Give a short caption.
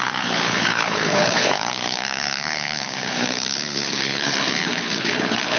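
Several racing ATV (quad) engines running hard on a dirt track, their pitch repeatedly rising and falling as they rev.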